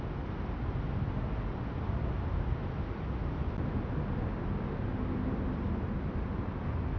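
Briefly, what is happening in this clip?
Steady road traffic noise with a heavy low rumble and no distinct single events.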